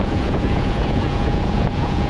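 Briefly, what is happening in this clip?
Motorboat engine running steadily at speed, with wind buffeting the microphone and water rushing past the hull.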